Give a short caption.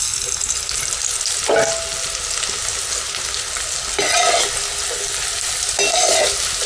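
Cornflour-coated sweet corn kernels sizzling in oil in a metal wok, a steady hiss. A slotted steel spoon knocks and scrapes against the wok a few times.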